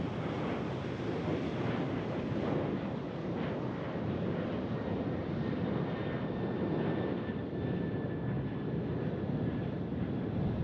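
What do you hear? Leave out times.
Boeing 737-800's twin CFM56-7B turbofan engines at takeoff-climb thrust as the airliner climbs away.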